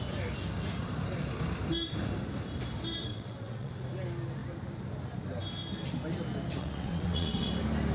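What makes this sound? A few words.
street traffic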